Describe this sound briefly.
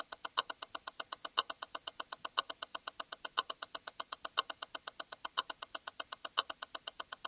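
Grand Seiko T0 Constant-force Tourbillon hand-wound movement ticking at 28,800 vibrations per hour, a quick even run of beats.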